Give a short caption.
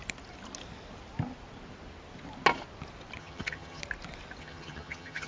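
Thin stream of water poured from a clay jug over a peeled onion in the hand, trickling and dripping.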